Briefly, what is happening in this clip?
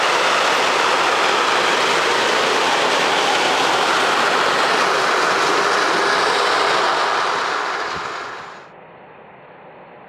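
Freight train of tank wagons running through a station at speed.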